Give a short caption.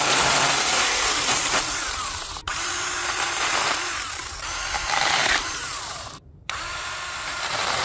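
SnapFresh 20-volt battery mini chainsaw running and cutting through small dead pine branches, its electric motor whining steadily with its pitch sagging and rising under load, and a few brief stops.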